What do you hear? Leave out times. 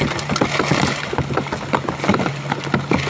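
Heavy rain falling on plastic sheeting: a dense, irregular patter of drops striking the plastic.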